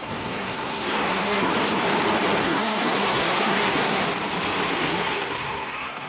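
Hanshin Electric Railway train running through the station at speed without stopping: a rushing of wheels and motors that swells about a second in and fades as the last cars go by.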